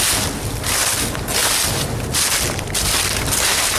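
Footsteps in dry fallen leaves at a steady walking pace, about six steps.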